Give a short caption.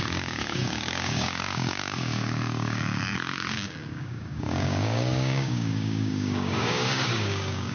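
Several sport quad (ATV) engines running and revving as the quads ride around close by. The pitch rises and falls again and again with the throttle.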